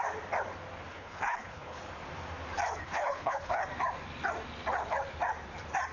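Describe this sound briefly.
Several Australian Shepherds barking in quick, repeated volleys.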